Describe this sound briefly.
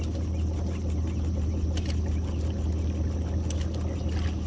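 Boat's outboard motor running slowly, a steady low drone, with occasional light clicks.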